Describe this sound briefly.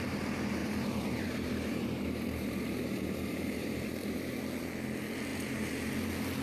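A field of quarter midget race cars running at racing speed, their small single-cylinder engines making a steady buzz that swells slightly as cars pass.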